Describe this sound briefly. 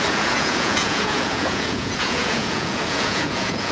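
Freight train of tank cars rolling across a bridge: a steady rumble of wheels with clickety-clack over the rail joints.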